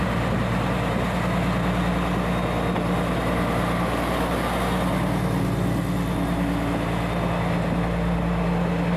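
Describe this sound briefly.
JR West KiHa 120 diesel railcar pulling away from a station, its diesel engine working under power.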